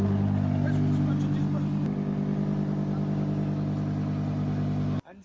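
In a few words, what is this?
car engine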